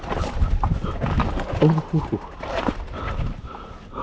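Electric mountain bike knocking and rattling over rocks and dry leaves, irregular clatters throughout, with the rider's short grunts and breaths about two seconds in.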